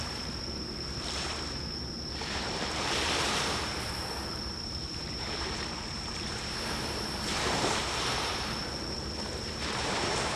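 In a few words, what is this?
waves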